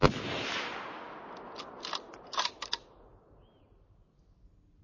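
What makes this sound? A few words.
rifle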